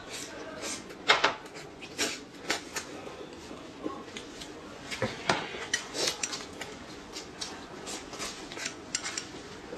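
Eating sounds: chewing and wet mouth smacks on a fried starch sausage, with chopsticks clicking against a glass cup of dipping sauce, in short irregular clicks.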